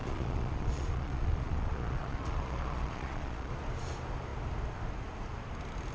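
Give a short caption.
Steady low rumble of wind on a GoPro microphone and tyres rolling on asphalt while a Trek Domane AL 2 road bike is ridden along a paved trail.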